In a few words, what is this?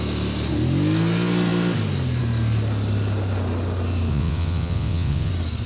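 ATV engine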